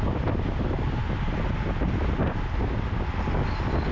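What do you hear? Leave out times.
Steady, loud wind noise buffeting the microphone of a camera mounted on a road bike riding at race speed.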